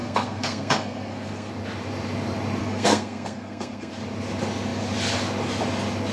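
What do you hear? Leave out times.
Scattered knocks and clatters of a round metal baking pan and hands on a stainless-steel worktable as burek dough is laid into the pan: about nine sharp knocks spread out.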